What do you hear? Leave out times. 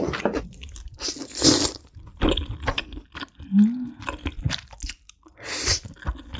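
Close-miked eating sounds of noodles in black bean sauce being slurped and chewed, wet and smacking, by two eaters in turn.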